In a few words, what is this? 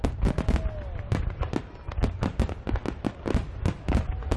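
fireworks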